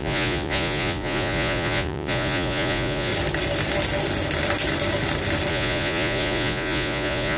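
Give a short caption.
Stick (shielded metal arc) welding with a 3.2 mm covered electrode at about 120 A, straight polarity, on an EENOUR MIG120L 100 V welder.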